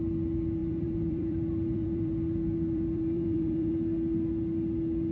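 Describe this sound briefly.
Cabin noise inside a Boeing 737-800 during the climb-out.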